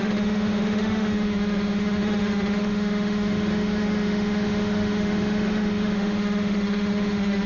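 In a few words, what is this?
model aircraft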